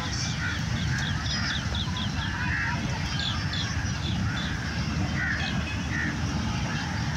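Birds calling in the trees: scattered harsh calls, with a quick run of short, high chirps from a smaller bird about one to two seconds in, over a steady low rumble.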